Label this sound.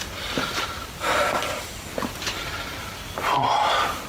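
sigh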